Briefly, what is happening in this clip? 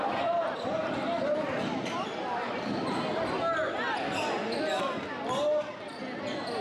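Basketball being dribbled on a hardwood gym floor during play, with indistinct voices from players and spectators echoing in the hall.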